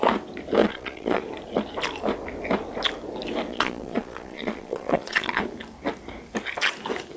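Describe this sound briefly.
A person biting into and chewing crunchy vegetables.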